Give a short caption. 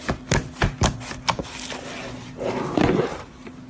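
Hands pressing, poking and stretching slime, making many sharp clicks and squelches as air pockets in it are pressed. A faint steady hum runs underneath.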